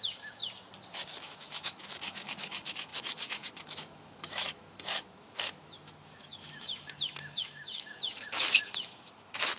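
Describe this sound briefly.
A blade scraping over dry wood and a ferro rod in runs of quick rasping strokes.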